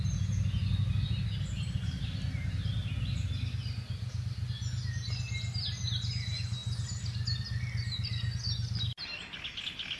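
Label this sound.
birds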